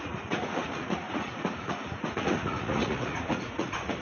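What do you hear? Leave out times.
A moving passenger train heard from an open coach door: wheels clacking over the rail joints over a steady running rumble.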